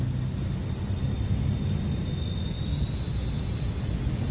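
Street traffic from jeepneys and trucks: a steady low engine rumble, with a thin high whine above it that rises slightly in pitch toward the end.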